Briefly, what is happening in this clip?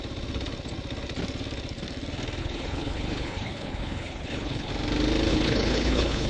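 Dual-sport motorcycle running steadily as it is ridden, heard from the bike itself.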